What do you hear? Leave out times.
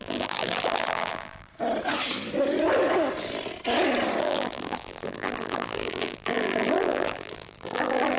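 A dog growling in repeated rough bursts, with short breaks between them.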